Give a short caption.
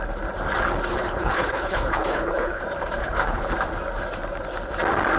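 Mitsubishi Lancer Evolution VII Group A rally car's turbocharged four-cylinder engine, heard from inside the cabin, revving hard and easing off repeatedly as the driver changes gear and lifts for corners. Tyre and gravel noise runs underneath it.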